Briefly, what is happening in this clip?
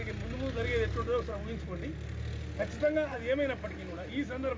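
A man speaking Telugu in an address to press microphones, over a steady low rumble.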